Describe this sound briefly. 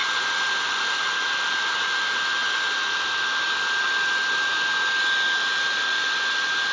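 Handheld hair dryer running steadily: a rush of air with a steady high fan whine.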